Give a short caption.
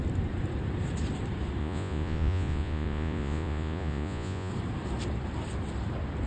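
Low wind rumble on the microphone, with faint rustling and footfalls in grass and dry fallen leaves.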